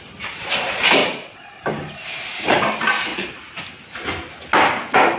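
Corrugated cardboard of a refrigerator shipping carton being handled as its top flaps are pulled open and bent back: a series of short scraping rustles and dull knocks, several over a few seconds.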